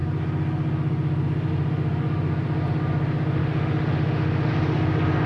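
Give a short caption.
Diesel locomotive hauling a passenger train as it approaches: a steady engine drone that grows steadily louder as the train comes nearer.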